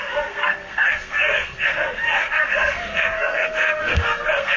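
A team of sled dogs barking and yipping over one another without a break, with long drawn-out whines among them. A dull thump about three and a half seconds in.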